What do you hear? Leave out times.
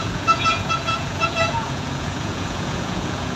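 Jeepney engine running with a steady low rumble, heard from inside the passenger cabin.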